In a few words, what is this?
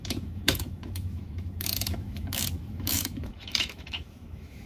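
ratchet wrench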